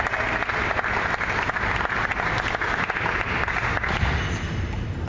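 Spectators clapping for a point just won in a table tennis match, dying down about four and a half seconds in. A sharp knock comes near the end.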